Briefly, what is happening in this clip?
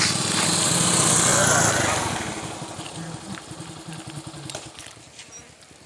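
A motorcycle passing on the road.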